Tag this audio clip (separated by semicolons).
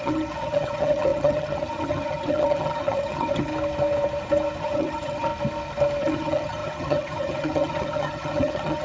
soundscape; water; ambiance; ambient; ambience; field-recording; tone; atmosphere; pipe; chill